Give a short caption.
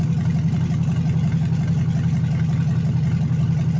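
Engine of a 1931 Ford hot rod idling steadily through open headers with no mufflers, a loud, even, low running note.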